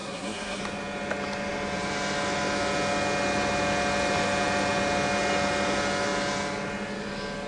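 A steady hum, with the noise of a passing vehicle swelling over several seconds and fading away.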